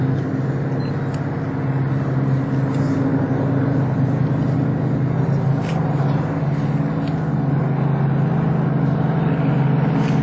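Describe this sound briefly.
Supermarine Spitfire's piston engine and propeller droning steadily as the fighter comes in to land with its undercarriage down, growing slowly louder as it nears.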